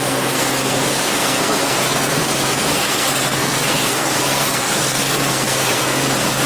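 Boat engine running steadily at low speed: a constant low hum under an even wash of water noise.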